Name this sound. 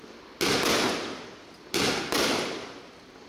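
firework cake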